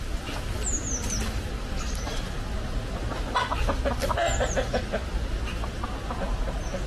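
Chickens clucking faintly, with a short run of clucks about three and a half to four and a half seconds in.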